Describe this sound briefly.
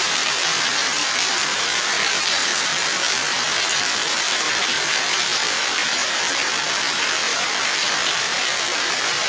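Heavy tropical rain pouring steadily onto garden foliage and a paved street, a dense, even hiss that does not let up.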